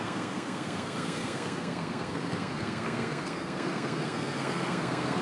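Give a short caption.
Steady road traffic noise from cars, a box truck and buses on a busy multi-lane road.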